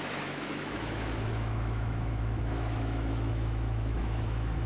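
Outboard motor of a small aluminium dinghy running steadily under way, a low even drone that gets louder about a second in, over the rush of water along the hull.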